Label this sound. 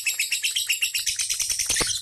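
lovebird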